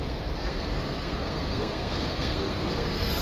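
Locomotive-hauled passenger train rolling into a station platform, a steady rumble slowly growing louder as it approaches, with a high-pitched hiss of wheel squeal coming in near the end.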